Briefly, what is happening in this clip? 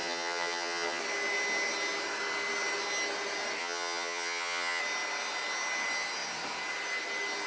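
Handheld electric heat gun running steadily, a constant rush of air with a high whine from its fan, as it heat-shrinks plastic wrap.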